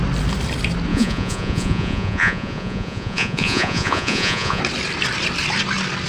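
Spatula stirring a liquid coconut-milk mixture in a metal pot: liquid sloshing with many small clicks of the spatula against the pot, beginning about halfway through. A single sharp knock about two seconds in is the loudest sound.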